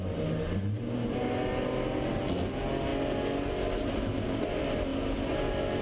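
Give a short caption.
BMW E36 M3's straight-six engine at high revs inside the car's cabin, pulling steadily with its pitch slowly rising.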